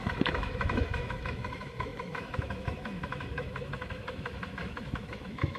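Muffled noise from a camera held under the water: a steady low rumble with a faint hum and many small, rapid clicks and taps.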